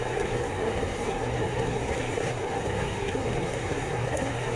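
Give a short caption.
Pot of water boiling on the stove with bean sprouts blanching in it, a steady hiss over a constant hum, with a few light clicks.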